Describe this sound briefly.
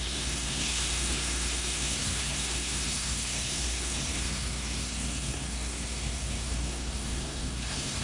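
Marinated raw chicken breasts sizzling on a hot gas grill grate.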